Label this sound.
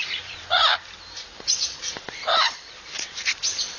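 parrot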